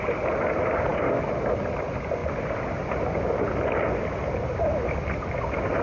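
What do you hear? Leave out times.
Water splashing and washing against the hull of a small sharpie sailboat under way through light chop, in irregular surges.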